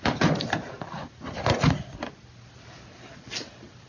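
Handling noise from the recording iPad being moved and set down: two short clusters of knocks and rubbing about a second apart, then a faint scrape near the end.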